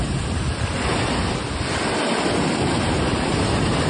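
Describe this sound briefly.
Steady rush of surf and wind, with wind rumbling on the microphone.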